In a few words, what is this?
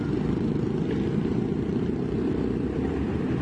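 road traffic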